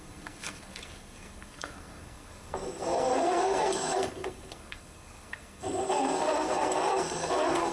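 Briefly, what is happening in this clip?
Electric motors of an Axial SCX10 II RC crawler whirring in bursts as the transmitter is worked. Three quick whirs come first.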